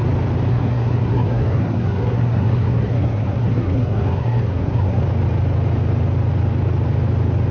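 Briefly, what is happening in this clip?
Floatplane's piston engine and propeller heard from inside the cabin: a loud, steady drone.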